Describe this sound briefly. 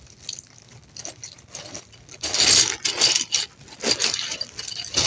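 Plastic Lego bricks clattering and clicking as they are handled and sifted, in short bursts of rattling with quiet gaps between.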